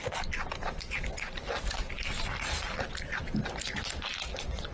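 Shell of a cooked giant prawn being cracked and peeled apart by hand: a dense, irregular run of sharp crackles and snaps.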